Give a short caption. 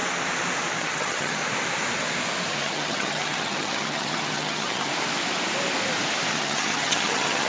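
Water pouring down a stepped cascade and running along a shallow stone-lined stream channel.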